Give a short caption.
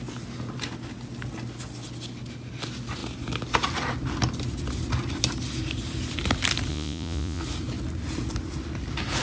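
Hands crumbling and sifting chunks of dried paste in a metal tray: faint gritty crunching and rustling, with scattered small sharp cracks as lumps break.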